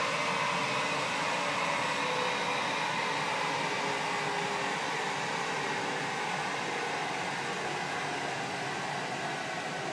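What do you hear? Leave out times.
Chassis dynamometer rollers and the Volkswagen Golf's drive wheels spinning down after a run: a whirring whine that slowly falls in pitch and fades.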